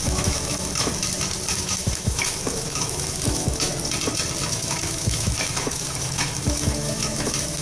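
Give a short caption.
Popcorn kernels popping inside a covered aluminium pressure cooker with its whistle and sealing ring taken out: many sharp, irregular pops over a steady sizzle of hot oil.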